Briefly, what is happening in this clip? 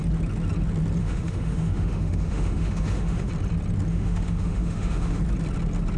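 Car driving on a snow-covered road, heard from inside the cabin: a steady low rumble of engine and road noise.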